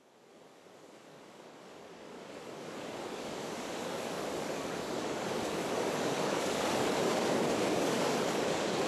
Wyspa Sobieszewska, Gdańsk, Poland - Morze dzień
Morze dzień rec. Rafał Kołacki
8 June 2015, ~13:00